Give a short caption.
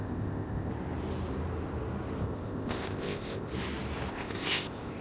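Metal inclinometer probe being handled into the top of the borehole casing, giving several short scraping rubs over a steady background hiss.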